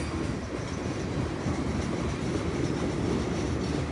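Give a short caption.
CN freight train's tank cars and autorack cars rolling past, a steady rumble of steel wheels on rail with clickety-clack over the rail joints.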